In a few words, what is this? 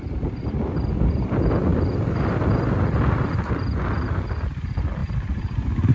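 motorcycle engine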